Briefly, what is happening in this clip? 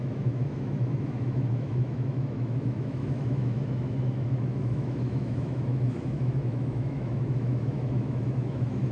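New York City subway train of R62A cars pulling into a station: a steady low rumble.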